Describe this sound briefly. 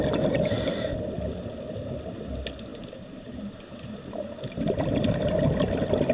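Scuba diver breathing through a regulator underwater: short hissing inhalations alternating with longer bubbling rumbles of exhaled air, several breaths in a row.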